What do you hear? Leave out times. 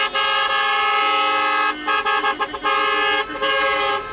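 Several car horns held down together in celebratory wedding-convoy honking: overlapping steady tones at several pitches, with short breaks where horns drop out for a moment.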